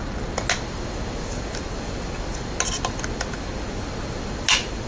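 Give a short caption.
Sharp plastic clicks from a black plastic Raspberry Pi case being worked in the hands.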